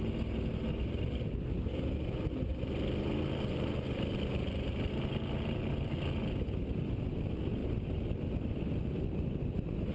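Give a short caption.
Rally car's engine running hard over a dirt course, its note rising and falling as the car speeds up and slows.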